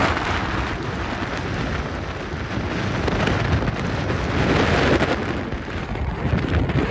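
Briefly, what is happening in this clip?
Blizzard wind gusting hard over the microphone, a loud continuous rush that swells and eases, with wind-driven snow; the winds are gusting past 60 mph.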